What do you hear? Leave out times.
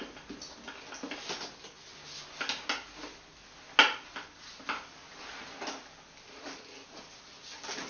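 Metal hardware on a leather Fendi Peekaboo handbag clinking and clicking as the bag is lifted and its strap slung over the shoulder: a string of irregular sharp clicks.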